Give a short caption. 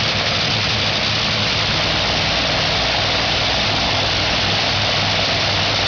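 Two supercharged, nitromethane-burning Top Fuel dragster Hemi V8s running at the starting line, a loud, harsh, steady rumble.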